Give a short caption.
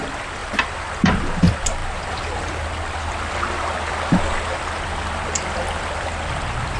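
River water running around a metal boat.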